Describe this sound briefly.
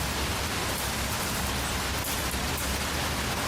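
Steady hiss of falling rain or sleet, with many small scattered ticks of drops landing.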